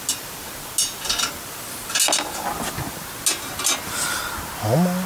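Metal clinks of a socket and bolt against a Briggs & Stratton engine's muffler heat shield as a bolt is worked into place: a series of sharp separate clinks, the loudest cluster about two seconds in. A short rising hum comes near the end.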